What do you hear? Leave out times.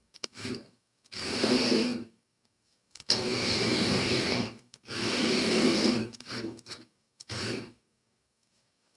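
Small DC gear motors of an Arduino robot car whirring in short, irregular bursts. They start and stop over and over as the car is driven and halted, with silent gaps between the runs.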